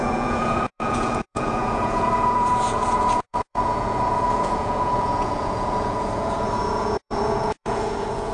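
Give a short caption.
Loud, continuous mechanical rumble with sustained whining tones running through it, broken by about eleven sudden, brief silent dropouts.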